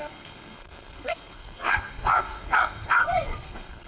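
A dog barking four times in quick succession in the second half, about two or three barks a second, after a short rising whine.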